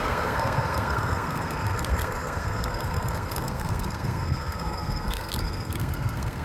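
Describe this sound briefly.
Wind buffeting the microphone of a bicycle handlebar camera while riding, over road noise. Cars pass close by.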